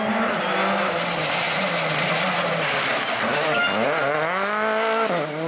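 Citroën C3 Rally2 rally car's turbocharged four-cylinder engine held at steady revs through a tight corner with tyre hiss on the wet tarmac. About three and a half seconds in it revs up hard out of the corner, with a gear change about five seconds in and another at the end.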